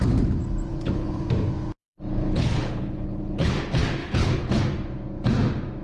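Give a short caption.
Pneumatic nail gun firing nails through plywood underlayment into the subfloor.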